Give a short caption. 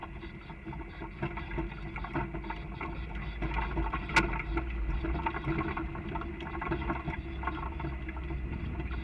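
Off-road 4x4 engine running steadily at low speed with a low rumble, as the vehicle crawls over a rocky dirt trail. Frequent knocks and rattles come from the body and suspension jolting on the rocks.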